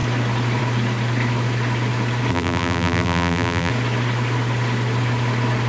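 Reef aquarium's pumps and circulating water running: a steady low hum over an even hiss.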